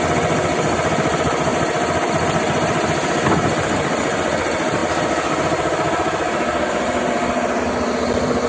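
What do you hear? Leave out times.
Cylindrical grinding machine running, its grinding wheel grinding the spray-welded surface of a screw shaft while coolant pours over the work: a steady hiss of wheel and coolant over the hum of the machine.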